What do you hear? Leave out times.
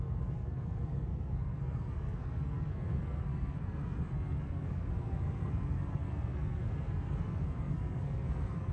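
Steady cabin noise of a 2001 Nissan Maxima GLE cruising at freeway speed: tyre and road roar with wind noise on a windy day, a constant low rumble throughout.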